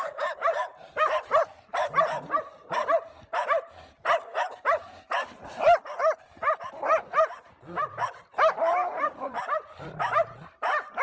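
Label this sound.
dog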